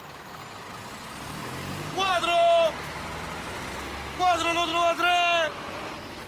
Bus Station Reloj de Flores - Sapo announcing the buses and the time between each one
The Sapo in Chile is the guy who announce the time between two buses of the same line, so they can slow down or speed up to get more passengers. The bus driver give them a tip for their help. You can find sapo at different bus station in the cities of Chile. Here is Andres, a sapo from Reloj de Flores, Viña del Mar. This sounds as been recorded for the project El Placer de Oír, a workshop of sound recording for blind people who choose the sound they wanted to listen to, and present them in a sound installation in the museum Centex.